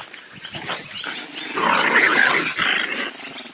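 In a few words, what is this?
dog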